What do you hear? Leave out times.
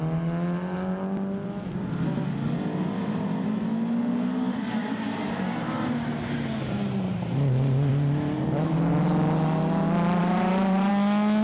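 Rally car engines revving hard, the note climbing through the gears and dropping off again and again as the cars accelerate, brake and turn, with some tyre squeal.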